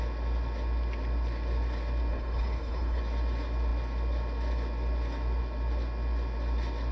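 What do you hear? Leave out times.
Emerson SmartSet alarm clock's alarm 2 going off.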